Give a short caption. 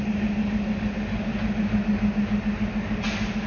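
Diesel locomotive engine idling, with a steady hum over a pulsing low throb.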